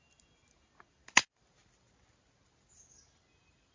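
A knife strikes once sharply against a metal camp plate, the loudest sound, just after a fainter tap. Faint bird chirps come through in the background.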